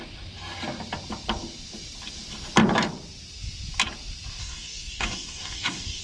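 Rummaging through a toolbox: objects knocking and clicking as they are picked up and moved, the loudest a clunk about two and a half seconds in.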